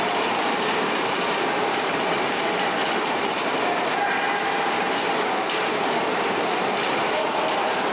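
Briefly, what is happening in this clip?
Biscuit production line machinery running: a steady, loud mechanical noise from the conveyors and machines, with light ticks in the latter part.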